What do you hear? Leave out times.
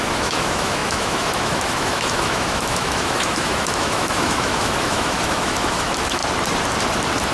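Gentle rain falling steadily: an even hiss with scattered sharp ticks of individual drops hitting a surface.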